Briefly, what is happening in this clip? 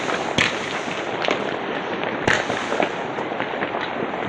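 New Year's Eve fireworks and firecrackers going off in a steady scatter of bangs and cracks.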